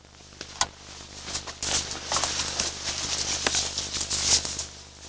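Someone running off through dry leaves and brush: quick, irregular footsteps with crackling and rustling. It starts faint and grows busier about two seconds in.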